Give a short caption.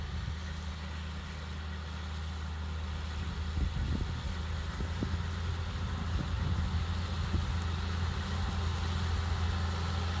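Tractor engine running steadily as it pulls a Fransgard Ti 6000 cam rake spreading straw.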